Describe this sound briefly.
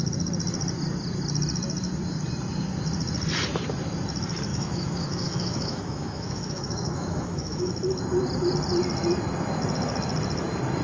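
Insects chirping outdoors.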